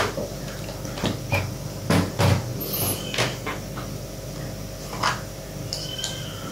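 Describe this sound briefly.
Victorinox Altmont laptop backpack being carried and handled: faint, irregular knocks and rustles from its fabric and dangling straps.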